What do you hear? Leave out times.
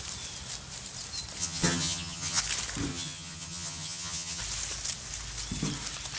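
Six-week-old Labrador puppies playing rough on grass: light scuffling and rustling, with three brief puppy vocalisations spread through it, the first the loudest.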